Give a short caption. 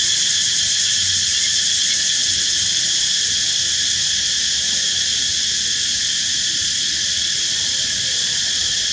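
Steady insect chorus: a continuous, unbroken high-pitched drone made of several high tones layered together.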